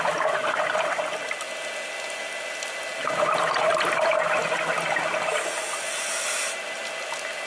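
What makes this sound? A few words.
scuba bubbles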